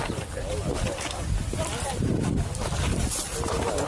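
Irregular footsteps on a loose stony dirt trail while walking downhill, mixed with hikers' voices talking.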